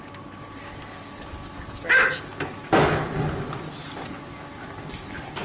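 Little blue (fairy) penguin calling: a short, loud pitched call about two seconds in, followed a second later by a louder, harsher call.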